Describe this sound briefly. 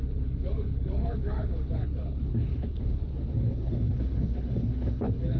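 Off-road vehicle's engine running steadily while rock crawling.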